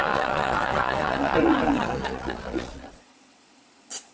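Loud, breathy laughter that fades and stops about three seconds in, followed by a faint click near the end.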